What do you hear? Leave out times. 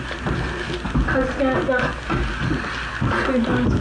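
Hands squishing and stirring liquid glue in a plastic bowl: a run of small wet, sticky clicks and squelches, with quiet voices in between.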